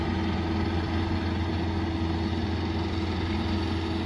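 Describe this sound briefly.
Rural King RK55 tractor's diesel engine running steadily while it pulls a Case 3450 square baler, heard as an even drone with a constant tone.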